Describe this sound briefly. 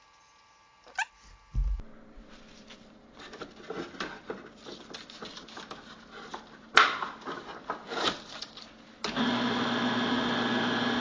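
Teletype ASR 33 being reassembled and started.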